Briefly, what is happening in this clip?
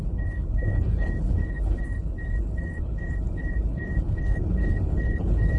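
Car moving on a road, heard from inside the cabin: a steady low rumble of engine and tyre noise.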